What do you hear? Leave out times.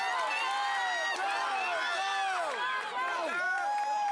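Crowd of spectators yelling and cheering on sprinters during a relay race, many high voices shouting over one another.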